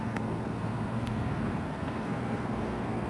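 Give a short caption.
Steady low engine rumble of a vehicle idling close by.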